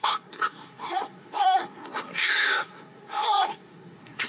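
Baby's high-pitched squeals and giggly vocalising: four short rising-and-falling squeals, the third a little longer, with a couple of sharp clicks near the start and near the end.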